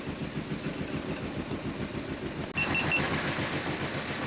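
A small fishing boat's engine idling with a steady, rapid low throb. Just after the middle there is a brief dropout, followed by three quick, identical high beeps.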